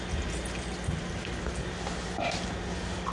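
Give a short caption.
Half-and-half poured into a pot of simmering soup, a faint liquid sound.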